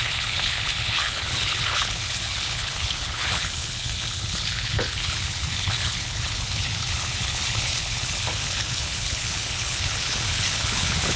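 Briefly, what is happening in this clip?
Raw chicken pieces sizzling and frying in a large cast iron skillet on a wood-burning camp stove.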